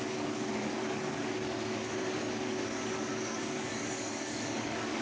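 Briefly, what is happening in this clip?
Arc welding on a steel pipe joint: a steady arc crackle and sizzle over a loud, constant machine hum.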